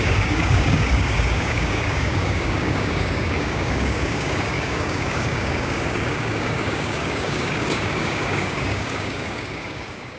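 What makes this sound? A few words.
fountain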